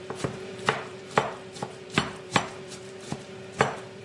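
Chef's knife chopping vegetable pieces on a wooden cutting board: sharp, irregular knocks of the blade striking the board, about two a second.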